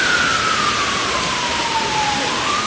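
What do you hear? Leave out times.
Heavy rain hissing steadily on a wet street.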